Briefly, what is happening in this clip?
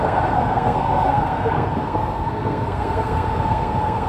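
Singapore MRT train running, its traction motors giving a steady electric whine of held tones over the rumble of wheels on rail.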